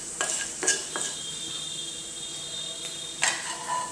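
A wooden spatula knocking and scraping against a metal kadhai, three sharp knocks in the first second or so and a louder clatter near the end, while cumin and ajwain seeds fry in hot oil with a faint sizzle.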